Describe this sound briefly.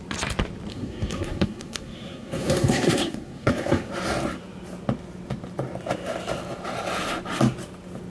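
A cardboard shipping box being cut and opened by hand: tape slit, flaps pulled back and cardboard handled, with scraping, rustling and irregular sharp clicks and knocks.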